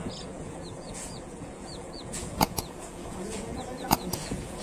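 Baby chick peeping: short high cheeps in little runs. Two sharp taps stand out, one midway and one about a second and a half later.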